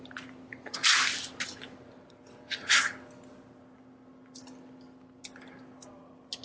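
Putty knife dragged through wet epoxy on a countertop: two short squishing scrapes, about a half and two and a half seconds in, the first the louder, then a few faint ticks over a low steady hum.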